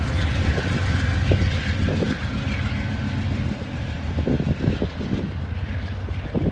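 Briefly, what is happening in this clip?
A departing Hartford Line train rumbles away with wheel clacks that fade.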